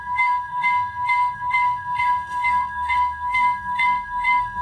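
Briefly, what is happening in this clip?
Norwegian level-crossing warning bell ringing in rapid, evenly repeated metallic strokes, warning of an approaching train as the barriers lower.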